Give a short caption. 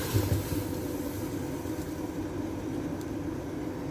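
Coconut-milk fish curry simmering in a frying pan, a steady bubbling hiss.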